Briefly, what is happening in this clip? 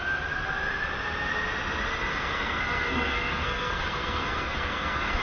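Go-kart's drive whine, a single high tone that rises in pitch as the kart picks up speed, holds steady.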